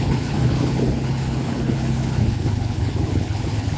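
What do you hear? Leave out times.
Motorcycle engine heard from the saddle under a rain canopy, its pitch rising and falling with the throttle.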